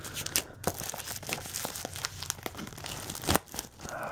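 Clear plastic shrink wrap being torn and peeled off a Blu-ray case, crinkling and crackling throughout, with one louder sharp crack about three and a half seconds in.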